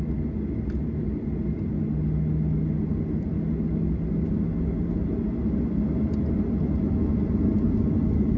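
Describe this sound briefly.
Airliner takeoff heard from inside the cabin.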